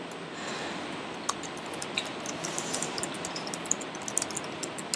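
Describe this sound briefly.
Typing on a computer keyboard: faint, irregular keystroke clicks over a steady low hiss.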